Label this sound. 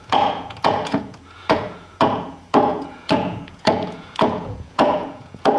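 axe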